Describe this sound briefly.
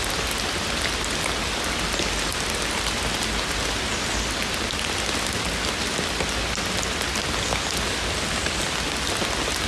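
Steady rain falling on forest foliage: an even hiss with scattered sharp ticks of drops.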